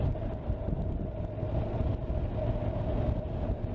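Honda NC750X's parallel-twin engine running at a steady cruise under way, with a low, even rumble mixed with a steady rush of wind and road noise.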